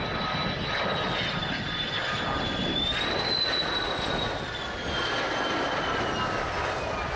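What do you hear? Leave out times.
Mitsubishi F-2 fighter on landing approach, its single F110 turbofan running with a high whine over a rushing jet noise as it passes close.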